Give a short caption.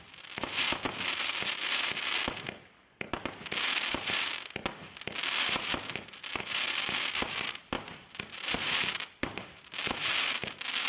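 A 160-shot 20 mm firework barrage cake firing a fast run of crackling bombettes.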